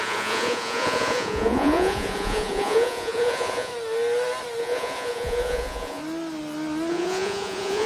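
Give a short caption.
Honda CBR600RR inline-four motorcycle engine of a rallycross kart, heard from the cockpit while it is driven hard: the high revs climb and drop back again and again as the driver accelerates, shifts and lifts.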